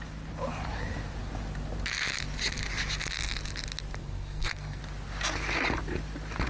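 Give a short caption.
Handling noise on a model plane's onboard keychain camera: irregular crackles, scrapes and sharp knocks as the plane is moved about and lifted, over a faint steady low hum.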